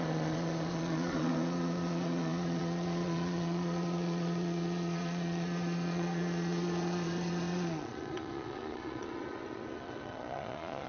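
Gasoline engine of an Extreme Flight Extra 300 RC aerobatic plane, a B60 gasser, droning at a steady high pitch in flight. About seven and a half seconds in, its pitch falls and the sound drops away. Near the end it rises again.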